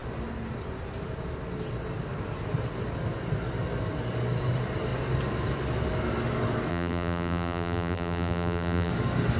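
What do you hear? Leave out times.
Amtrak Northeast Regional passenger coaches rolling past as the train pulls out of the station: a steady rumble of wheels on rails that grows gradually louder.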